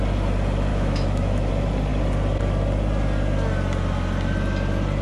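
Kubota's engine running steadily under way, a low even drone with no breaks.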